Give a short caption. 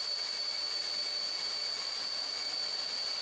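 Intercity passenger coaches hauled by an EP07 electric locomotive rolling slowly through the station.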